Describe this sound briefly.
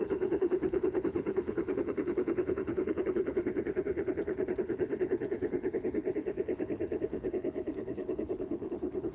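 Bachmann F-scale three-truck Shay model locomotive running, with a fast, steady rhythmic chuffing from its steam sound and the running noise of its geared trucks and wheels on the rails.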